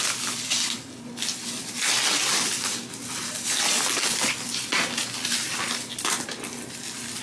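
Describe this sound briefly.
Plastic and foam wrapping being pulled off and handled: irregular bursts of crinkling and rustling.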